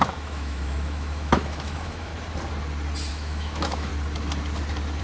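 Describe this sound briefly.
Garbage truck engine running steadily while its automated arm lifts and empties a yard-waste cart, with several metal clanks.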